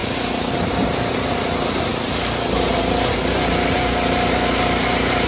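Lifted golf cart driving along a dirt trail with its throttle restricted to 20%: a steady running hum with a level whine over it, a little louder from about two and a half seconds in.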